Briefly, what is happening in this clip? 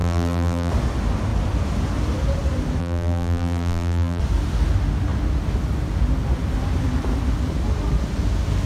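Bellagio fountain jets spraying and splashing back into the lake, a steady rush of water.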